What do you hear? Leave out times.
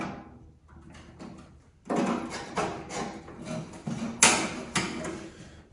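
Flathead screwdriver prying at the worn skid shoe on a single-stage snowblower's housing, where it is pinched over from repeated hits. A few sharp clicks come first.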